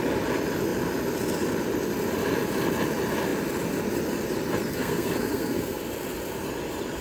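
Handheld gas torch burning steadily, its flame played over small metal parts in a pan.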